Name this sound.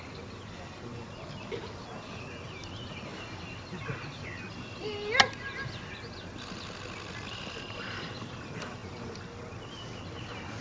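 ambience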